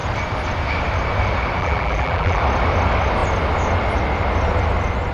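Boeing 747's four jet engines during the landing rollout just after touchdown: a steady deep rumble of engine noise with a thin, steady high whine above it.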